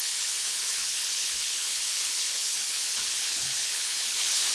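Pork shoulder steaks sizzling steadily in hot oil in a frying pan as they are turned over with tongs to sear; the sizzle swells a little near the end.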